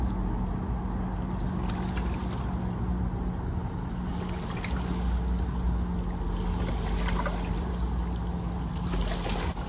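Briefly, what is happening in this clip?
Steady outdoor rumble with a faint constant hum and light hiss, with no distinct event standing out.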